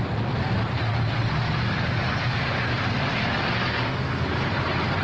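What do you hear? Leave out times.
Dirt-track race cars' engines running together as the cars circle the oval, a steady low drone.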